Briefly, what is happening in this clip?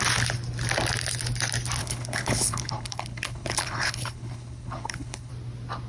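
Handling noise of a Blu-ray combo pack.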